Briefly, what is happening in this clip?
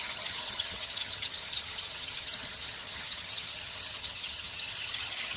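Tandoori-marinated chicken drumsticks sizzling in hot oil in a pan over high heat: a steady frying hiss with scattered small crackles.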